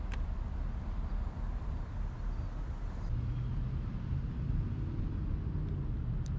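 Steady rumble of vehicle traffic, with a low engine hum coming in about halfway through. Two brief sharp clicks, about six seconds apart.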